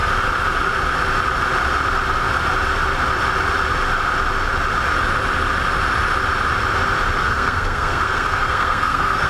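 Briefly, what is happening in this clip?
Ducati motorcycle cruising at a steady road speed: wind rush over a helmet-mounted camera mixed with the engine's running drone, even throughout without any revving up or down.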